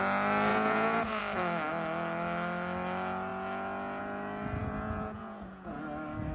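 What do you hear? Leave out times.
Honda B16A2 four-cylinder engine with an Integra Type R header and Fujitsubo muffler revving hard under acceleration, its pitch climbing.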